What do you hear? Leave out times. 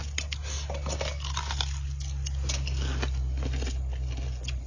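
Someone biting and chewing crunchy fried leaves, with many small irregular crunches.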